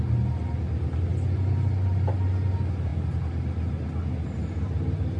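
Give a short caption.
A motor running steadily with a low rumble.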